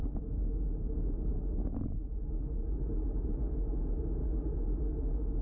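Steady wind rumble on the microphone of a camera mounted on a moving road bicycle, mixed with tyre and road noise. A few light clicks come near the start, and a short rattle comes about one and a half seconds in.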